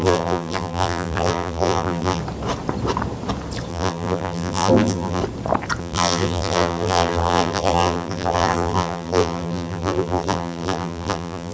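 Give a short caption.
A block of ice bitten and crunched between the teeth, close-miked: a continuous run of sharp, crackling crunches and chewing, some bites louder than the rest.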